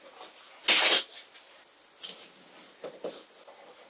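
Hands handling a taped cylinder of glued wooden staves: one short, louder scrape about a second in, then a few faint taps and rubs.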